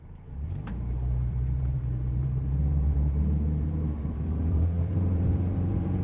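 1977 Honda Civic CVCC's inline four-cylinder engine pulling away from a stop in range one of the Hondamatic automatic, heard from inside the cabin. About half a second in, the engine note gets louder, then it climbs slowly in pitch as the car gathers speed.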